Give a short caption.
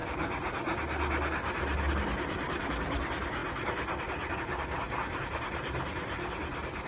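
A white pad rubbed by hand in rapid back-and-forth strokes along a steel sword blade: a steady scratchy rubbing.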